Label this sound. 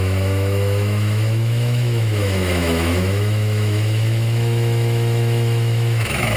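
snowmobile engine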